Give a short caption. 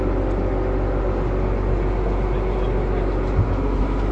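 Fishing trawler's engine running steadily, a constant drone with an even low hum.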